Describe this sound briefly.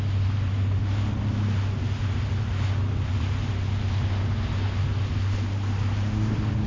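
Sea-Doo Fish Pro personal watercraft's 155-hp engine running under way.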